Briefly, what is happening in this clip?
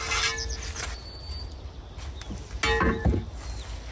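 Tools and a metal bucket being handled and loaded into a car's boot: scattered knocks and a short rattle.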